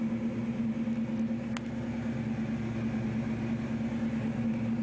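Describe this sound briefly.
Cabin sound of a 1970 Chevelle SS's 454 LS5 V8 idling while the heater and air-conditioning blower fan runs.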